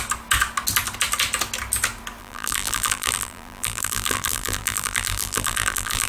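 Computer keyboard typing: quick runs of keystrokes with a short pause about two seconds in.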